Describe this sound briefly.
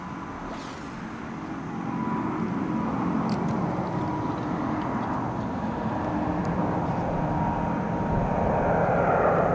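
Airbus A350-1000's Rolls-Royce Trent XWB-97 turbofans at takeoff power as the airliner climbs out, the jet noise growing steadily louder throughout.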